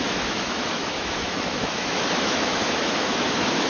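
Steady rushing water, an even hiss with no pitch or rhythm, like a rainforest waterfall or fast stream.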